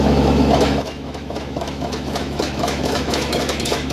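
Kubota compact tractor's engine running under a rear Land Pride rotary tiller, with rapid irregular metallic clattering and banging from the tiller as a log chain and sticks are caught and flung around its tines. The low engine hum weakens about a second in, as the knocking becomes sharper.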